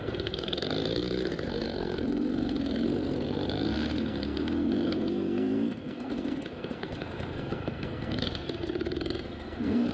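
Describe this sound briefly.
Dirt bike engine running under constantly changing throttle, revving up and falling back over rough trail, with a few brief drops where the throttle is shut off.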